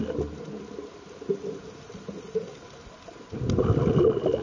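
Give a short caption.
Scuba diver breathing underwater through a regulator.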